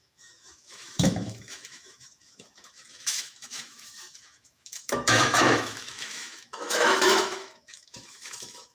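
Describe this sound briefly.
Pumpkin stems being snapped and their stringy outer skin peeled off by hand, with intermittent crisp snapping and tearing over leaf rustling.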